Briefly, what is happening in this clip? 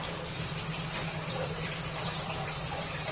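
Kitchen tap running steadily into a sink as hands are washed under it.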